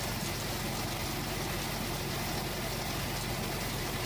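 1954 Trackmobile T2M car mover's engine idling steadily with an even, unchanging drone.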